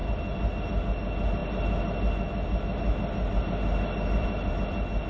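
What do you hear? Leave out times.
BNSF diesel-electric freight locomotive standing at idle close by, a steady heavy rumble with a constant tone over it, while a grain train of covered hoppers rolls past on the next track.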